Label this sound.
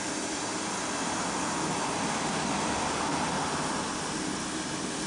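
hiss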